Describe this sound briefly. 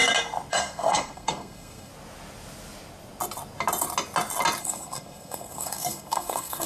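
Wire whisk beating an egg mixture in a stainless steel bowl set over a saucepan as a double boiler.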